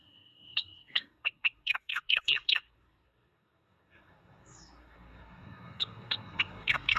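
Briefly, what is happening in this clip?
Striated grassbird (cica koreng) singing in repeated phrases.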